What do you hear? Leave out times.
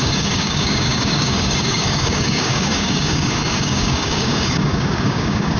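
Gas brazing torch burning with a steady hiss as copper refrigeration tubing is brazed.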